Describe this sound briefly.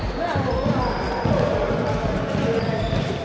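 Basketballs bouncing on a wooden gym floor during drills, with voices calling out over the bouncing.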